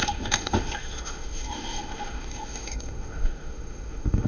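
Small clicks and clinks of the cap being worked open on an insulated water bottle, then gulps of water being drunk from the bottle near the end.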